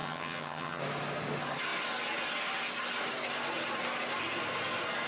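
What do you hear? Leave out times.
Ruris Pro Power Jet 1900 electric pressure washer switching on and running: induction-motor pump hum under the steady hiss of a concentrated high-pressure water jet.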